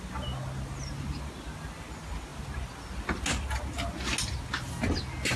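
Footsteps on a paved path coming up to the microphone: a run of sharp, irregular knocks and scuffs starting a little past halfway. Before them there is only a low steady hum and a few faint bird chirps.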